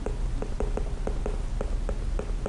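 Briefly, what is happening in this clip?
Stylus tapping and sliding on a tablet's glass screen during handwriting.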